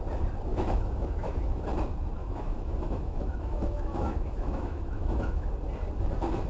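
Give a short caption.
113 series electric train running at speed, heard from just behind the driver's cab: a steady low rumble with irregular sharp clicks as the wheels pass over rail joints.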